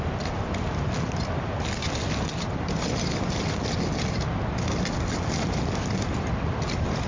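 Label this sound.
sizzling food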